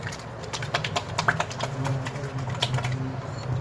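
Soapy hands being rubbed and squeezed together while lathering, making a run of small, irregular wet clicks over a steady low hum.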